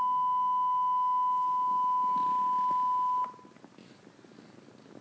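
Steady, loud single-pitch test-tone beep of a colour-bars test signal, played through laptop speakers. It cuts off abruptly about three and a half seconds in, leaving faint room noise.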